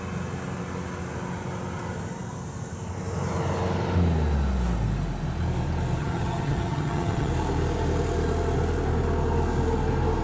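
A farm machine's engine runs steadily. About four seconds in, the sound jumps louder with a falling engine note, and a Kubota DC105X combine harvester then runs loud and steady close by.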